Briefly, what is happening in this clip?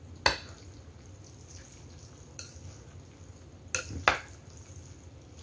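Metal spoon and wooden chopsticks knocking against a large bowl of noodles.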